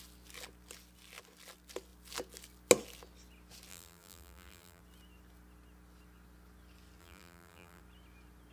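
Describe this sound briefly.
Metal potato masher pressing boiled potatoes in a stainless steel bowl.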